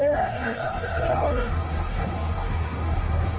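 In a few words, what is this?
fire engine siren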